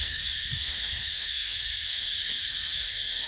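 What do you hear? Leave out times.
Steady, high-pitched insect chorus droning in the trees, over a low rumble on the microphone.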